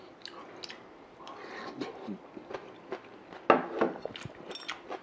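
Close-miked eating sounds: chewing a mouthful of salad, with scattered clicks and taps of a plastic fork against a plastic bowl. The loudest click comes about three and a half seconds in.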